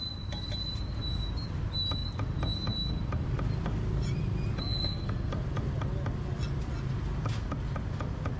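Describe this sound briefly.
Cleaver chopping cooked meat on a wooden chopping block.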